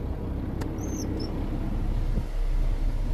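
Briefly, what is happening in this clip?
Peterbilt 389's Paccar 12.9-litre inline-six diesel idling steadily.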